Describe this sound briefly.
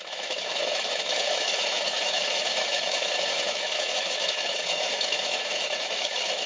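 Conductive-painted styrofoam packing balls rattling fast inside a clear plastic CD spindle cover, flung between its aluminium-taped base and lid by a 20 to 30 kV static charge: a dense, even patter of tiny ticks.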